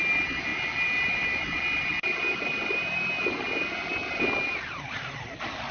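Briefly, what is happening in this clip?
Electric drill with a paddle mixer stirring plaster in a plastic bucket.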